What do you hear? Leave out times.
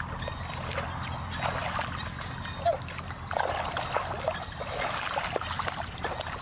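Hands and bodies sloshing through shallow muddy water, with irregular splashes throughout as hands grope through the mud for fish, over a steady low hum.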